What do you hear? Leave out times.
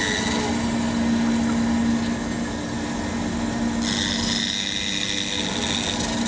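Bandsaw running and cutting curved shapes out of a wooden board: a steady motor hum under the hiss of the blade in the wood.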